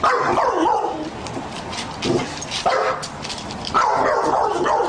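A dog barking and yipping, a few barks at a time with short pauses between, excited by a turtle chasing it.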